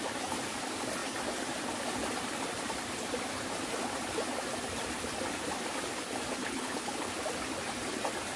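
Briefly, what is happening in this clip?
Mountain stream running over rocks: a steady rush of flowing water.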